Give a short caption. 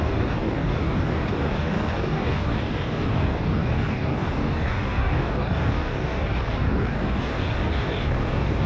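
Yamaha R15 V3's 155 cc single-cylinder engine running steadily at highway cruising speed, around 130 km/h, mixed with a constant loud rush of wind over the rider-mounted microphone.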